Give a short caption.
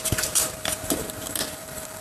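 A few soft clicks and taps of multimeter test leads being handled, the probe tips set against a laptop battery pack's BMS board.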